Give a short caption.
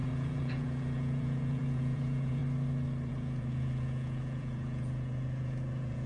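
Engines of a Toyota Land Cruiser 79 pickup and the 34-ton truck it is towing, running steadily under load as they pull through mud. The drone holds level.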